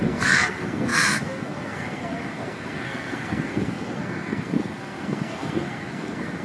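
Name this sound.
crow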